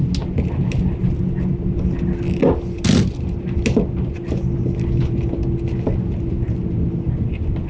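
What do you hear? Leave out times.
Small handling noises from wiring work, with a few sharp clicks and taps, over a steady low hum.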